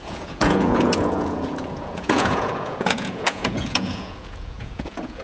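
Metal side door of a horsebox being shut: two loud bangs that rattle and ring off, about a second apart and then again, followed by several sharp clicks as its latches are fastened.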